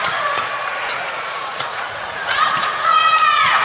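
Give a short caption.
Badminton rally: repeated sharp clicks of rackets striking the shuttlecock and players' court shoes squeaking on the floor.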